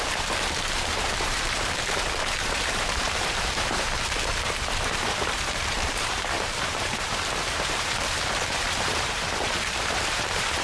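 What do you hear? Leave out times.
Steady rain falling on a tent, a dense, even patter of drops on the fabric.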